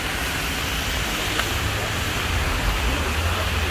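Heavy rain pouring down, a steady hiss with a low rumble underneath.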